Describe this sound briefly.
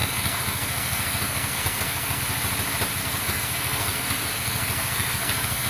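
Vertical band sawmill running as it saws a teak log about 50 cm across: a steady machine drone with blade noise.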